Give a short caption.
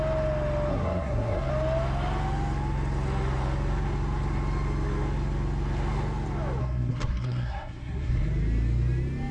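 Electric winch on an off-road recovery rig whining under load as it reels in the line on a stuck pickup truck, over a steady engine idle.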